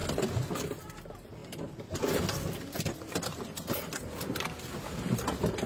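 Car engine running amid repeated knocks and bangs as vehicles press and jostle against each other in a collision, heard from inside a police cruiser.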